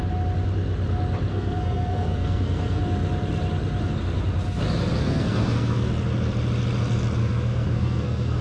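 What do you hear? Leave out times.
Passenger train running along the track, heard from inside the carriage: a steady low rumble and hum.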